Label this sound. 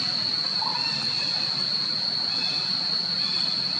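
cicada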